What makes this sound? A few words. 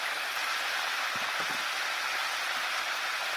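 sizzling food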